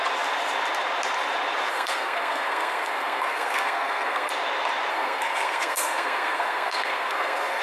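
Light clicks and taps of a solid-state drive in its metal caddy and the plastic bay parts of a ThinkPad X301 laptop being slid and pressed into place, a handful of them scattered through, over a steady hiss.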